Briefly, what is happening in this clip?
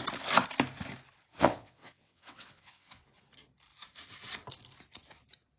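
American Bladeworks Model 1 folding knife blade slicing and tearing through thick double-wall cardboard, in several separate cuts with pauses between.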